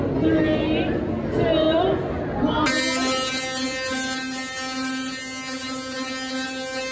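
Tesla coil firing: its spark discharge gives a loud, steady buzz at one pitch that starts about two and a half seconds in and cuts off suddenly some four seconds later.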